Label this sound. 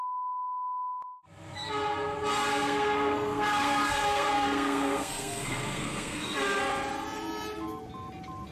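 train horn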